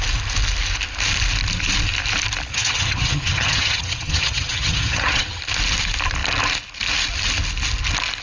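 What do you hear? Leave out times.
A large waterfall crashing into its pool close by, with spray and wind hitting the microphone: a steady rush with constant crackling and a low rumble.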